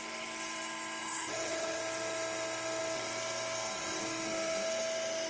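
Gravograph M20 rotary engraver's spindle running with a steady whine and hiss as its cutter engraves a stainless steel tag on a deeper pass. The sound shifts about a second in and drops away near the end.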